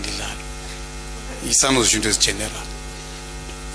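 Low, steady electrical mains hum from the microphone and sound system, with a man's voice saying a few words about halfway through.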